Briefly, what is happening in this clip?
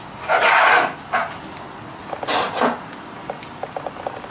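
Hands opening a small round lidded case and handling the keycap inside: a scattered series of sharp clicks, clacks and taps of hard parts knocking together.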